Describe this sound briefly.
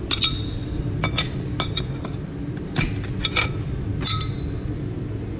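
Steel transmission parts clinking and tapping against each other as they are handled: scattered sharp metallic clicks, several ringing briefly.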